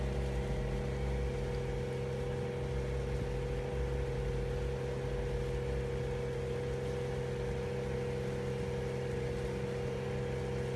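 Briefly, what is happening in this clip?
Johnson outboard motor running steadily under way.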